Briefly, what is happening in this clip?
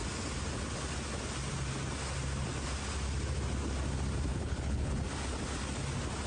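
Homemade speedboat running at speed: a steady engine drone under the rush of water spray off the hull and wind on the microphone.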